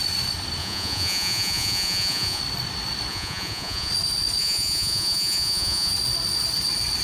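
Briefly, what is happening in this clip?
Steel wheels of a heritage passenger train running on curved track, heard from an open carriage window: a steady low rumble.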